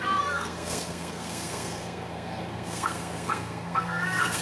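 Crows cawing: one harsh caw right at the start, a couple of short faint calls about three seconds in, and two more caws near the end, over a steady low hum.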